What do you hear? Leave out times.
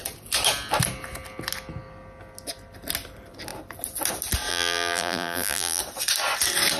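Unplugged electric guitar: fingers picking at and touching the strings over the bridge pickup. This gives a run of sharp, uneven clicks, with short stretches of faint ringing from the unamplified strings.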